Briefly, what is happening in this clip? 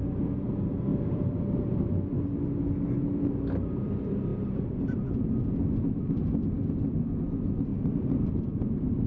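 Cat D5K2 crawler dozer's diesel engine running steadily.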